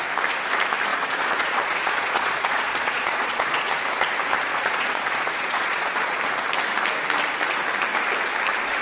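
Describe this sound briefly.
An audience applauding: a moment of silence.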